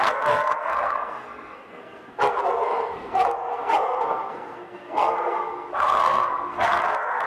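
Dogs barking in play as they wrestle: about eight loud, sharp barks at uneven intervals, each echoing in a hard-floored room.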